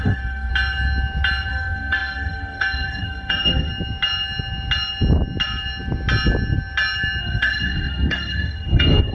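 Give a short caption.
MBTA commuter train rolling along the platform, with wind buffeting the microphone and brief wheel squeal.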